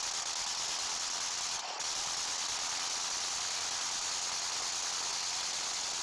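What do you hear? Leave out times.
A steady rattling hiss, strongest in the upper range.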